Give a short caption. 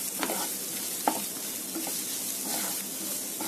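Onion-tomato masala sizzling in a non-stick frying pan as it is stirred with a spatula, with repeated short scrapes of the spatula against the pan under a steady frying hiss.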